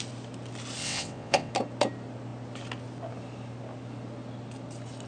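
Instant coffee granules tipped into an empty glass tumbler: a brief rustle, then three sharp clicks about a second into the pour, over a steady low hum.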